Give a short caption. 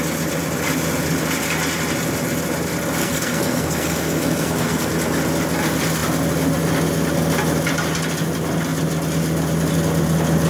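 Electric shredder-chipper machine running and shredding plant material: a steady motor hum under a continuous grinding, crushing noise.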